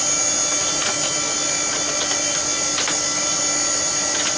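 Steady electrical hum with a high whine from running computer equipment, with a few faint keyboard keystroke clicks, the sharpest about two and a half seconds in.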